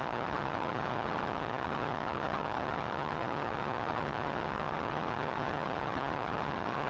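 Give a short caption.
Steady rush of airflow and engine-and-propeller noise from a Cessna 172 in cruising flight, picked up by a camera mounted outside on the wing.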